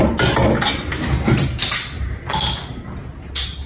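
Torque wrench ratcheting in irregular clicks as it tightens the cylinder head bolts of a two-stroke snowmobile engine, with a longer scraping click about two and a half seconds in.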